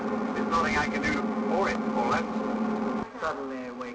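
Steady engine and road drone inside a vehicle moving at highway speed, under a man's voice; it cuts off about three seconds in.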